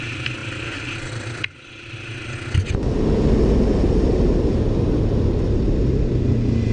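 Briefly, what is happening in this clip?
ATV quad bike running at speed.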